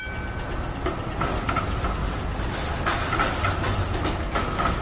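Street noise with a rail vehicle passing close by: a steady rumble with the repeated clatter of wheels over the track.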